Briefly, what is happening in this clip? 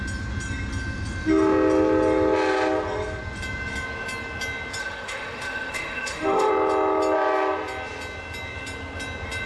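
Amtrak GE Genesis diesel locomotive sounding its air horn for a grade crossing: five chord-like blasts, the fourth shorter, over the low rumble of the approaching train. Crossing bells ring steadily throughout.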